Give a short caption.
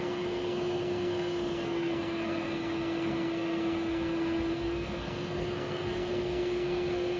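Kärcher Puzzi 10/1 spray extractor's vacuum motor running steadily with a strong, even whine.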